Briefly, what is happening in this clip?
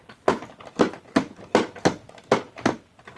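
Hollow plastic Kong action figure doing chest beating.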